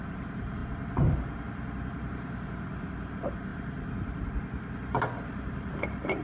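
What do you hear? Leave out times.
A steady low mechanical hum with scattered sharp clinks and knocks of metal tools and parts being handled.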